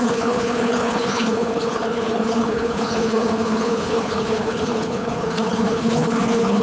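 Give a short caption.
Honeybees buzzing in a steady, many-voiced hum, with single bees swelling louder as they pass close now and then.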